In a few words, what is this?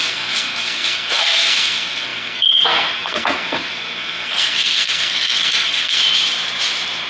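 cookware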